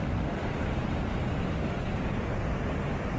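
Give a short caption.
Steady rushing of a mountain stream pouring through a small chute over granite ledges into a pool.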